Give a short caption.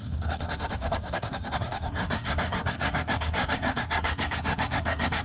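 Small strip of sandpaper rubbed by hand over the scuffed toe of a leather slipper.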